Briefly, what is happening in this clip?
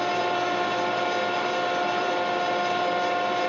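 Jointer running steadily at full speed, a constant machine hum with a whine over hiss, just after spinning up to speed.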